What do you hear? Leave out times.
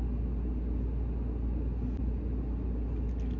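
Steady low background rumble.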